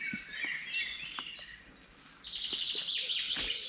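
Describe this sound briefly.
Songbirds singing in woodland.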